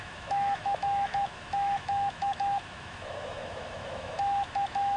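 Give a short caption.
Morse code sent by hand on a portable ham radio transceiver: a single steady beeping tone keyed on and off in dots and dashes.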